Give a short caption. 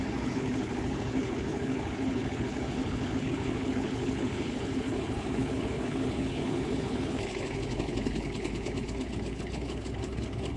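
An engine running steadily at idle, a constant low drone.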